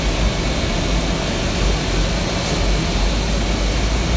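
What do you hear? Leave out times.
Horizontal band saw running and cutting through a stainless steel pipe, a steady mechanical drone.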